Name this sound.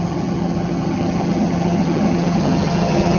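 truck engine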